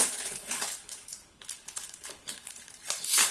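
Trading cards and their foil pack wrappers being handled: irregular crinkling and rustling, with a few sharper crackles.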